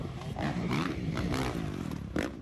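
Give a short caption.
Motocross dirt bike engine revving hard, its pitch rising and falling several times as the throttle is worked.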